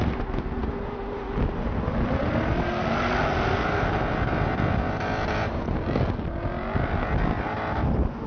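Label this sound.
car engine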